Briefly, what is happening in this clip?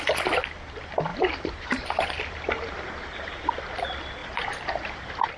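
River current flowing, with irregular splashes and sloshes of water as a hooked trout thrashes at the surface and is reached for by hand.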